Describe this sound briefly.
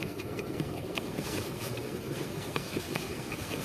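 Steel blade of a Dulo Knives 'Woody' bushcraft knife shaving a dry wooden stick, carving thin curls for a feather stick.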